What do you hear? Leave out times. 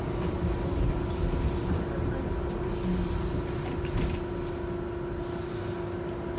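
Subway car in motion heard from inside the car: a steady rumble of the train running on the track with a constant hum over it.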